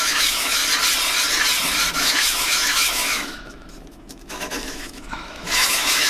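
A metal raw-water pump faceplate rubbed by hand in figure-of-eight strokes on 320-grit sandpaper over a flat Corian top, making a steady sanding sound that stops for about two seconds just past halfway and then resumes. The lapping flattens the plate, taking off its high spots and wear marks.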